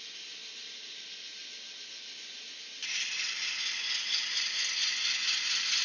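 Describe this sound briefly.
N-scale model diesel locomotives running along the layout track: a steady mechanical rattle of the small motors and wheels.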